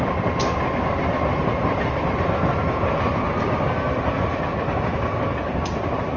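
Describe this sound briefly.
A couple of sharp knocks, like hoes striking soil.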